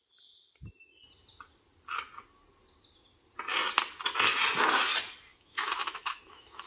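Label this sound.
bird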